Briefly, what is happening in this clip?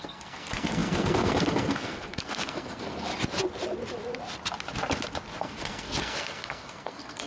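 Fantail doves cooing, mixed with a run of sharp clicks and wing flaps close to the microphone.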